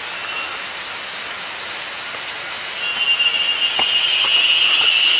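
Insects calling: a steady high-pitched drone, joined about two and a half seconds in by a louder, slightly lower buzzing chorus, with a few faint ticks.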